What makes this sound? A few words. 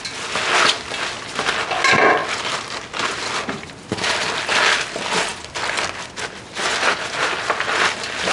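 food handling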